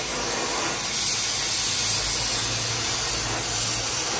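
Welding torch hissing steadily as a crack in an aluminium alloy wheel rim is welded with a filler rod.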